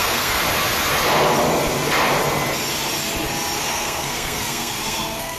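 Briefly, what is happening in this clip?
Flux-cored arc welding.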